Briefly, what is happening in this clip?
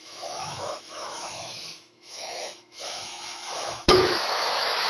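HVLP turbine spray gun (Titan Capspray 95) hissing in bursts as its trigger is pulled and released, spraying wood stain onto a beam.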